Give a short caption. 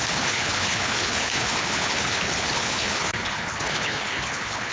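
Heavy rain falling steadily onto a waterlogged yard and puddles, a dense even hiss with occasional sharp ticks of single drops.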